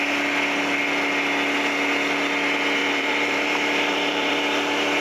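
Off-road buggy's engine held at steady high revs during a burnout, with the noise of the rear tyres spinning in place on the dirt.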